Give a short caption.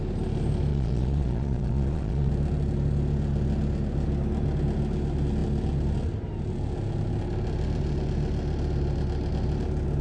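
A bus's diesel engine running steadily, heard from on board.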